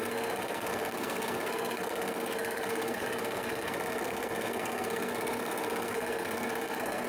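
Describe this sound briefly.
Cine film projector running: a steady mechanical whirr with a constant hum.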